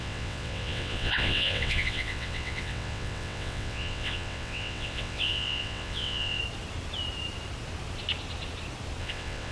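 Birds at a backyard feeder station. A sharp knock comes about a second in, followed by a quick run of high ticking notes, then several short, slurred whistled bird notes and a few faint clicks.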